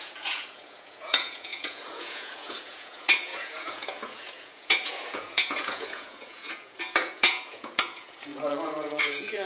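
Chicken masala sizzling in a stainless steel pot while a spatula stirs it, knocking and scraping against the pot's sides about eight times.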